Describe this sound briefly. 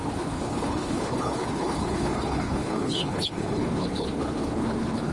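Steady road-traffic rumble.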